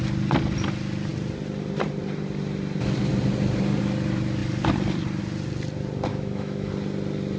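Motorboat engine running steadily at speed while towing a water skier, with four brief sharp clicks spread through it.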